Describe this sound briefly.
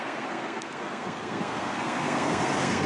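Fire engine running to power its pump while a hose stream of water sprays onto a burning generator, a steady loud rush of engine and water noise.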